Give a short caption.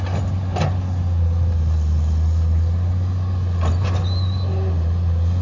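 Komatsu PC210-8 excavator's six-cylinder diesel engine running while the machine digs, its steady drone dipping and rising in pitch a few times as the load changes. Occasional short sharp knocks from the working bucket and arm.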